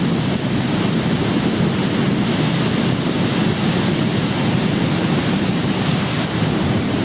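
Steady low rumbling noise of wind buffeting the microphone, mixed with the sea's surf.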